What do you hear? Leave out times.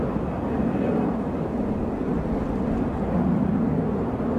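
Airbus A330 airliner climbing out after takeoff.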